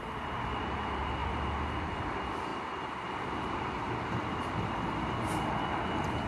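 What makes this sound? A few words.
electric train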